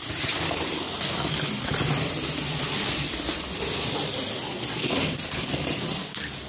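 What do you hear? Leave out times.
Scalextric 4x4 Jeep slot car running along a plastic track, its small electric motor buzzing and the car rattling, with a few sharp clicks and the sound rising and falling as it travels.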